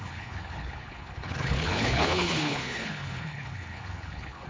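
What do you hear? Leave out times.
A TVS 4V motorcycle's single-cylinder engine idling and revved by hand at the throttle cable: three rises and falls in revs, with a smaller blip between the first two. After the clutch repair it runs with no abnormal noise, a sound called perfect.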